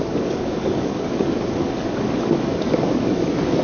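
Broken river ice floes moving downstream after the ice sheet has given way, grinding and cracking against one another in a dense crackling rush, with two sharper cracks near the end.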